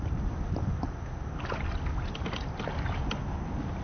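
Plastic sit-on-top fishing kayak at rest on calm water, its hull and gear giving scattered light clicks and taps over a steady low rumble.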